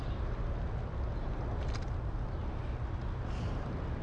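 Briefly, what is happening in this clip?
Steady low rush of wind on the microphone of a camera carried on a moving bicycle, with a few faint short high chirps and ticks scattered over it.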